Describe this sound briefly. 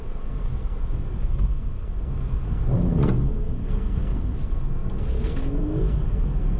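2021 Jeep Wrangler Unlimited Sahara's V6 engine revving hard under load as the Jeep is driven at an off-road obstacle, its pitch climbing and dropping several times over a steady low rumble.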